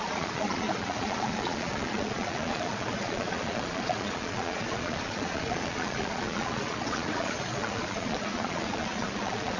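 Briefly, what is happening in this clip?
Shallow forest stream trickling over rocks, a steady even rush of running water.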